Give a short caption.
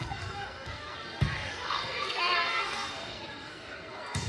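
Gym sound of a volleyball match.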